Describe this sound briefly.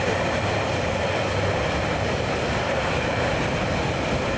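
Freight train's container flat wagons rolling past close by: a steady, unbroken rumble and clatter of steel wheels on the rails.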